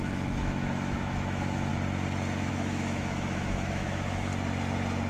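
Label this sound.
boat engine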